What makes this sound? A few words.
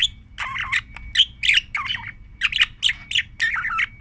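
budgie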